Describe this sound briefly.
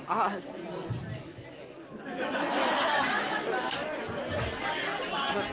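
An audience chattering, many voices at once in a large hall.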